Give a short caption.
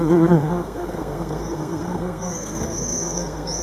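Bumblebee buzzing in flight.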